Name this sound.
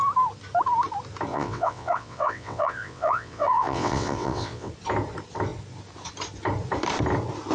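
guinea pig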